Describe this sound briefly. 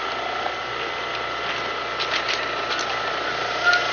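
Stationary Keikyu 1890-series electric train giving a steady electrical whine over a low hum.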